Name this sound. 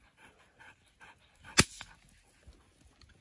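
dog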